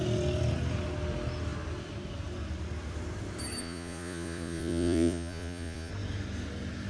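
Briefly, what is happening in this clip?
Engine of a motor vehicle running on the road, swelling and fading as it passes.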